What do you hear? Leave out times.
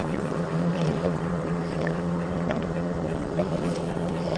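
Steady low hum of a bow-mounted electric trolling motor holding the boat in place.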